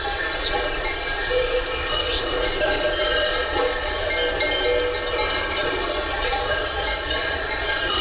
Dawn at Évoramonte hill, Alentejo, goats, dogs and birds make up the soundscape. Recorded with a stereo matched pair of primo 172 capsules into a SD mixpre6.